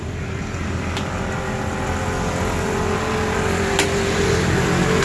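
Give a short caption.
Steady low motor-like rumble that grows slowly louder, with faint voices in the background and a few sharp knocks.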